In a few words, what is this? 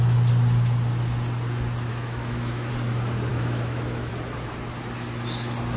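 hum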